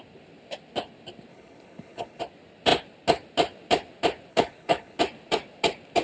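Batoning: a light wooden baton strikes the spine of a quarter-inch D2 steel bush knife, driving the blade down through an upright stick. A few faint, scattered knocks at first, then a steady run of sharp knocks at about three a second from about halfway in.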